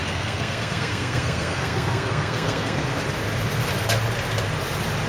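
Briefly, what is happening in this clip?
Street traffic: vehicle engines running and passing, a steady low hum under road noise.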